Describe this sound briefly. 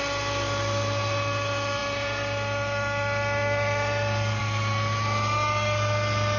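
Century Hawk Pro radio-controlled helicopter in flight, its motor and rotor giving a steady whine that drifts slightly up and down in pitch.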